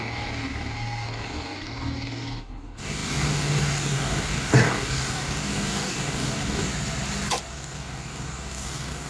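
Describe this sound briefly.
Bench drill press running and boring a wide hole into a soft cedar block with a Forstner-type bit: a steady motor hum under the cutting noise.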